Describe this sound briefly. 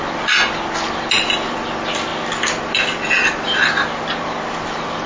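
Metal fork clinking and scraping against a ceramic plate while twirling spaghetti.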